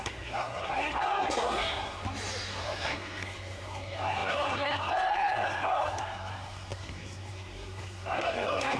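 Men's voices shouting on a football pitch in three bursts, with a sharp thud of the ball being kicked about one and a half seconds in.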